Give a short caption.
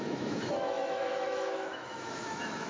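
Diesel locomotive air horn sounding three long blasts, with the rumble and clatter of a passing train's wheels on the rails between them.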